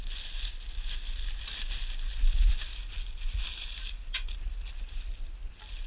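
Plastic wrapping rustling and crinkling as it is handled, over a gusty rumble of wind on the microphone, with one sharp click about two-thirds of the way through.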